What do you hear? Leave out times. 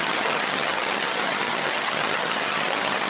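Steady rain falling, an even hiss.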